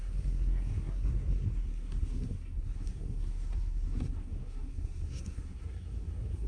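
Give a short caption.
Steady low rumble of a Toyota car's engine and tyres, heard from inside the cabin as it drives along.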